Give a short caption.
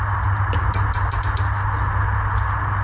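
Small sharp clicks in three short clusters from a micrometer being closed onto a turned steel bar, the ratchet thimble clicking as it seats, over a faint steady hum.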